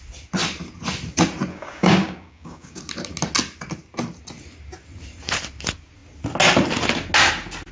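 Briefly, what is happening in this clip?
Workbench handling of an opened flat-screen TV.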